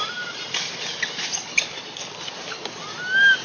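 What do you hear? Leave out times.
Infant long-tailed macaque giving short, high, rising-and-falling coo calls.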